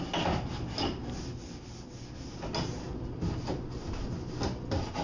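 A rag rubbing and scrubbing the inside surfaces of a refrigerator in uneven strokes, a few of them sharper and louder.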